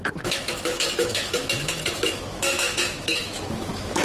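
Kitchen clatter: metal pots, bowls and utensils knocking and clinking in quick, irregular strokes, some ringing briefly, with a louder knock near the end.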